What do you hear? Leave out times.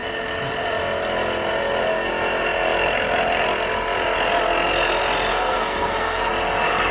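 A roughing gouge cutting a spindle blank spinning on a wood lathe.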